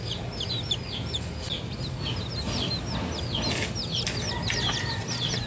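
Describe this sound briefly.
Chicks peeping.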